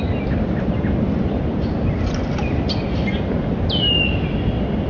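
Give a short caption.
Steady low outdoor background noise with birds calling.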